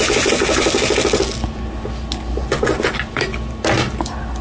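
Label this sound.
beads in tray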